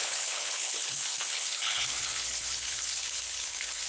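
Scrambled egg, sausage slices and meatballs sizzling in a hot aluminium wok while a metal spatula stirs them, scraping and tapping against the pan. A low steady hum joins about halfway through.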